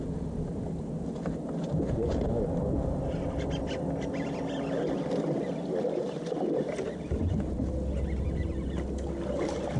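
Steady hum of a bass boat's bow-mounted electric trolling motor, with scattered clicks and knocks from rods and reels on the deck. A deeper low hum comes in about two-thirds of the way through.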